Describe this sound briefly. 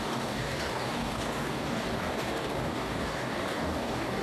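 HO scale model train running along its track.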